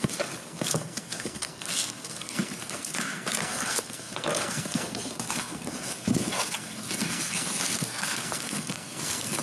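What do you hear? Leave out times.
Packing tape and a plastic shipping wrapper being torn and pulled off a cardboard box: irregular crackling and rustling with sharp clicks and knocks.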